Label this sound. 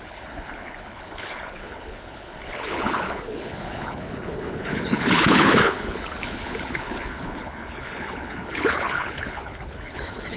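waves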